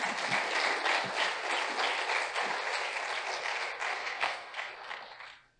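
Audience clapping, a dense spread of many hands that starts at once and dies away just before the end.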